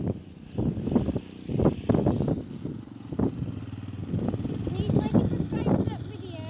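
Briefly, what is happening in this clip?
Small children's dirt bike engine running.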